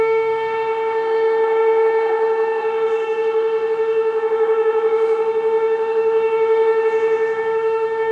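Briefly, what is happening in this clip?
Air-raid siren sounding a long steady wail, held at one pitch with a rich stack of overtones.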